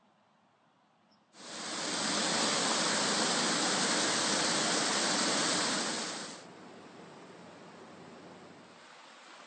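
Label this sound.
stream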